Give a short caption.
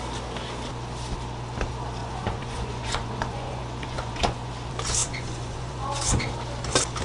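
Commercial bakery kitchen work: a steady low machine hum under scattered clicks, knocks and clatters of utensils and metal baking pans being handled.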